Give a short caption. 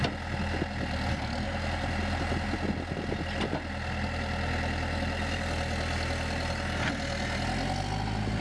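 Case 580 Super M backhoe's four-cylinder diesel engine running steadily.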